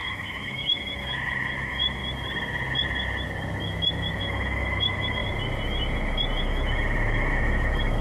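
Ambient sound piece: steady high trilling tones, with a short ping about once a second and a low hum that grows louder in the second half.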